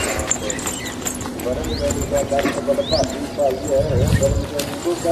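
A person's voice in drawn-out, wavering tones, with a few short rising bird chirps.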